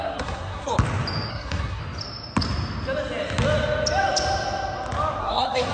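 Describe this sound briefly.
A basketball bouncing on a hardwood gym floor during dribbling and shooting, a series of sharp thuds at uneven intervals. A person's voice runs through it.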